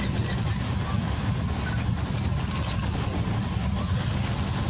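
Forest ambience: a steady high-pitched insect drone over a continuous low rumble, with no distinct calls or knocks.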